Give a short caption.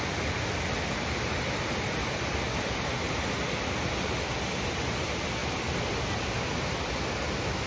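Waterfall and the swollen stream below it: a steady rush of falling and fast-running water, with no let-up.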